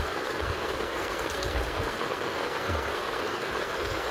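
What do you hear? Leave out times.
Steady rushing water noise, with irregular low rumbles like wind buffeting the microphone.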